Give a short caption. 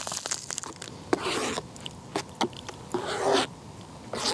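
A metal spoon stirring thick food in a small metal camping mug: several short scraping strokes against the mug, with light clinks in between. It opens with a brief rustle.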